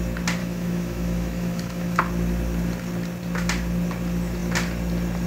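Low, steady electrical mains hum with a few faint clicks scattered through it, the sharpest about one and a half seconds in.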